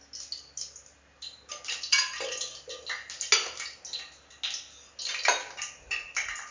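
Cooking oil heating in a kadai on a gas stove: faint, irregular crackles and clicks, a few every second.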